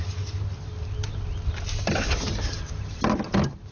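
Hands working on parts under a van's hood: a brief rustle about halfway through, then two sharp clicks about a third of a second apart near the end, over a low steady hum.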